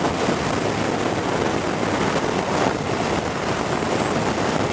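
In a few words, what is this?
wind noise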